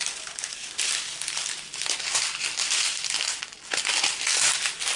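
Clear plastic bags of square diamond-painting drills crinkling as hands handle and shift a strip of them, in several bursts with short pauses.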